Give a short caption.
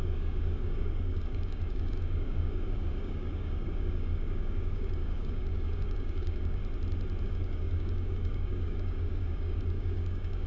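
Piper PA-28 Archer II's four-cylinder Lycoming engine and propeller droning steadily inside the cabin through the approach.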